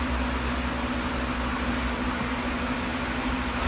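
Steady low electric hum with a faint hiss, as from a running pedestal fan, and nothing else standing out.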